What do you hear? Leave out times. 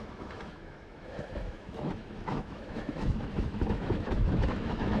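Mountain bike rolling along a leaf-covered dirt trail, with wind rumbling on the handlebar camera's microphone, tyres running over leaves and dirt, and the bike rattling and clicking over bumps.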